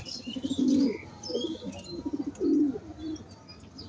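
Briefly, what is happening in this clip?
Domestic pigeons cooing over and over, with a few brief flurries of wingbeats.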